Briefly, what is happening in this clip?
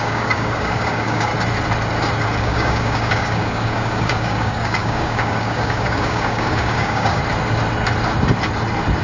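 Tractor's diesel engine running steadily under load as it pulls a mechanical sugar cane planter, with a constant low hum and a broad rumble of machinery.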